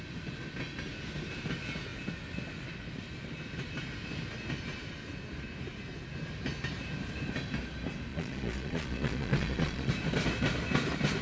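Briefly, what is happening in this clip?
Empty flatcars of a freight train rolling past, with steel wheels rumbling and clicking over the rail joints.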